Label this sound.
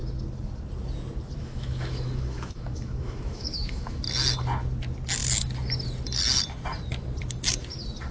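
fishing reel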